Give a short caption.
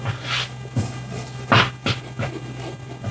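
A small hand tool scraping and rubbing in short, irregular strokes over a patch of filler on a hard tabletop, with a steady low hum underneath.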